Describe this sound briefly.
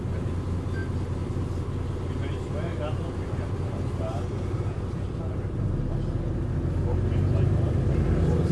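The Cummins diesel engine of a Volvo Olympian double-decker bus, heard from the upper deck as the bus moves, running with a steady low drone.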